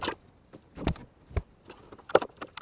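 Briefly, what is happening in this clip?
A string of irregular clicks, knocks and light rattles as a shop-vac hose is pulled into the pickup cab; the vacuum itself is not running.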